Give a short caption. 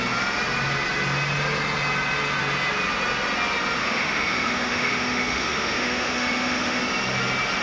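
Mitsubishi Fuso 220 PS diesel truck engine working hard at low speed under load on mud, its pitch stepping up and down with the throttle, with a steady high whine above it.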